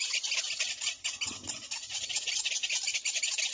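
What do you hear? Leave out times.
Continuous high-pitched animal chorus: a dense, rapid chirring rattle that keeps going without a break.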